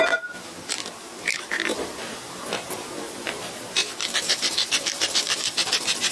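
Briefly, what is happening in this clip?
Fork whisking eggs in a bowl: fast scraping, clinking strokes in several spells, after a few scattered clicks and taps.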